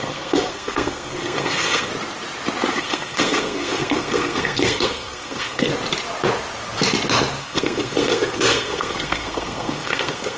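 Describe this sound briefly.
Hard plastic toy pieces clicking and knocking as a blue transforming robot-airplane toy is folded by hand into its plane form and toys are set down on a tabletop. Irregular sharp clicks throughout.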